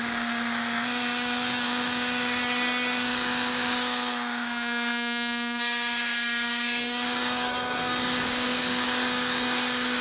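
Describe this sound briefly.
Electric motor and propeller of a Bixler RC foam plane whining steadily, as picked up by the onboard keychain camera.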